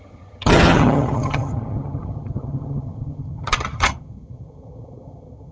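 A single sniper rifle shot about half a second in, very loud and sudden, with a long echoing tail that dies away over a few seconds. Around three and a half seconds in come two short, sharp clicks about a third of a second apart.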